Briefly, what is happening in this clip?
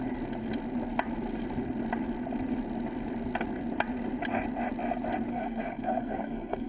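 Steady rumble of a camera riding along a brick-paved path, with scattered sharp clicks and rattles.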